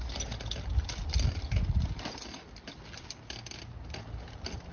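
Rope being hauled through a pulley hauling system, with irregular sharp clicks and rattles of the metal pulleys, rope grabs and carabiners as the line is pulled tight.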